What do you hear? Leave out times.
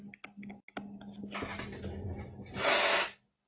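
A person breathing close to the microphone.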